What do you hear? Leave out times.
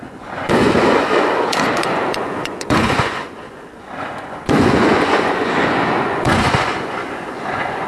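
Aerial fireworks going off.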